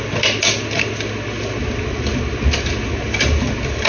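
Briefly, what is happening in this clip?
Action-figure packaging being pulled apart by hand: cardboard box and plastic tray giving scattered crinkles and clicks.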